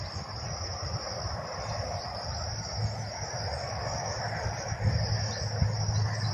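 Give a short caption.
Steady, continuous high-pitched buzz of an insect chorus, with a low uneven rumble underneath.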